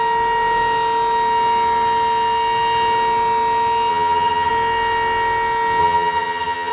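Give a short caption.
Sentry 15V2T-B dual-tone outdoor warning siren sounding a steady alert tone, a loud chord of two pitches.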